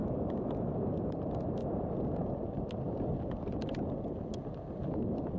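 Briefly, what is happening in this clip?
Wind buffeting the camera microphone in a loud, steady rumble, with scattered sharp ticks of raindrops striking the camera.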